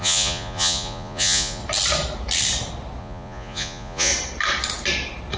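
Ratchet with a 14 mm socket nipping up the connecting-rod nuts on a VW air-cooled crankshaft: a short burst of ratchet clicks on each back-swing, about ten strokes roughly every half second, with a brief pause in the middle.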